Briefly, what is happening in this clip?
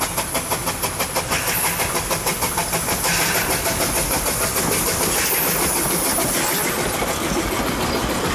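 Puffing Billy NA class 2-6-2 tank steam locomotive 6A pulling away from a station.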